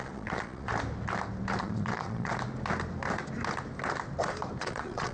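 A crowd of protesters clapping in a steady rhythm, about three claps a second, with crowd voices underneath.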